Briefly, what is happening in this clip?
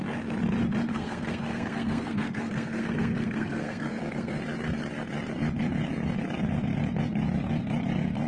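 Turbocharged drag car's engine running steadily.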